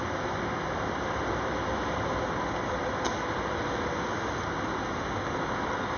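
Diesel locomotives hauling a train of loaded hopper wagons through a rail yard: a steady rumble of engines and rolling wagons with a faint hum, and a single sharp click about three seconds in.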